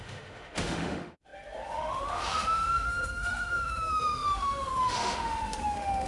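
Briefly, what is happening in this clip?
Emergency vehicle siren wailing over a low engine rumble: one slow rise and fall.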